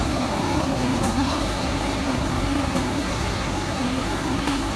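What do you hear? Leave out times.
Petrol engine of a Graco 250 SPS road-striping machine running steadily.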